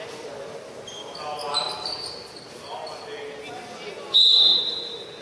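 A referee's whistle blown once in a short, sharp blast about four and a half seconds in, ringing in a large echoing sports hall over players' voices calling.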